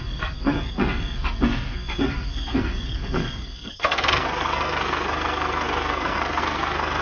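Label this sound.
steam train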